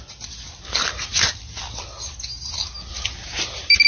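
Spade cutting into soft ploughed soil, with a few faint crunches about a second in. Near the end, a Minelab CTX 3030 metal detector gives a loud, broken, high-pitched beeping: the signal of a metal target in the dug soil.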